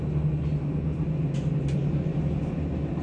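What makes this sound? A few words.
tram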